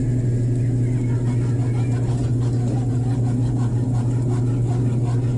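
Wire whisk scraping and tapping around a steel pan of cheese sauce in quick repeated strokes, stronger from about one and a half seconds in. Under it runs a loud steady low hum of commercial kitchen machinery.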